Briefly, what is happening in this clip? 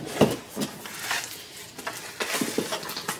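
Replacement keyboard keycaps in their plastic tray being handled: irregular light clicks and plastic rustling.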